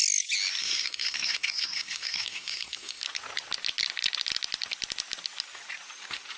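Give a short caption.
A swiftlet-house lure track, blended from roosting sounds: many edible-nest swiftlets chirping and twittering in overlapping high calls, with rapid clicking and wing flapping.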